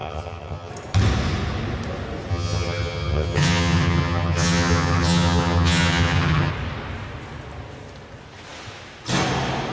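A basketball bouncing on the indoor court, about five loud bounces spaced irregularly a second or so apart, as a player dribbles at the free-throw line. Each bounce rings on in the big hall's echo.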